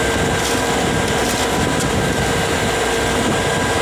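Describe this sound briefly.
LS compact tractor's diesel engine running steadily while its backhoe digs a trench in rocky soil.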